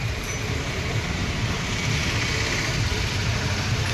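Street traffic: a steady low rumble of passing motorcycles and other motor vehicles, slowly growing louder. A horn sounds near the end.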